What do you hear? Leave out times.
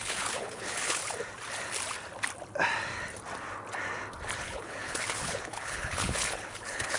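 Water splashing and sloshing irregularly as freshly gutted perch are rinsed by hand.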